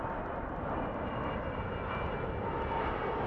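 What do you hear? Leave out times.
Airbus A380 on final approach with gear down, its four jet engines passing low overhead.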